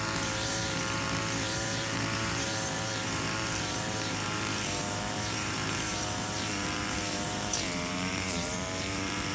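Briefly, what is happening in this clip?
Petrol brush cutter engine running at working speed, its pitch wavering slightly as the cutter is swung through grass.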